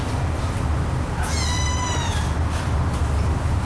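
Siamese kitten meowing once, a single high call lasting about a second that starts about one and a half seconds in and falls slightly in pitch, over a faint steady low hum.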